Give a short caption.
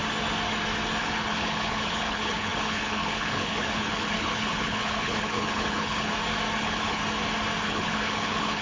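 Nutri Ninja blender running steadily at one constant motor pitch, blending a smoothie.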